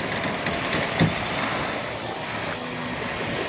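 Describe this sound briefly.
Small gulf waves washing onto the beach and wind on the microphone, with an engine running low underneath.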